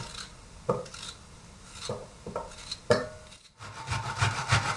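A kitchen knife cuts green tomatoes, with a few light knocks as pieces drop into an enamel pot. About four seconds in, a frozen lemon is scraped up and down a metal box grater in quick, even strokes.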